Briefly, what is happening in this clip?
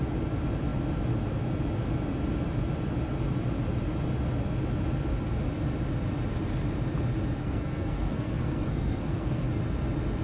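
Steady cabin noise of a jet airliner in flight, heard from a window seat: a low engine hum and rushing airflow, with a faint steady whine above it, as the plane descends toward landing.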